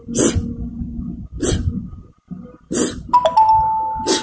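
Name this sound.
child breathing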